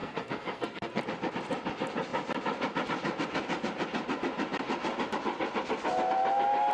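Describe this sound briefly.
Steam locomotive hauling a train.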